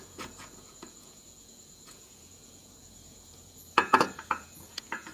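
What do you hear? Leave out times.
Steel screwdriver tightening the screws that clamp power transistors to an aluminium heatsink, with small metallic ticks.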